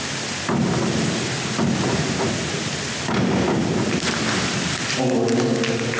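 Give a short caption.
A springboard dive in an indoor pool hall, over a steady hiss of hall noise.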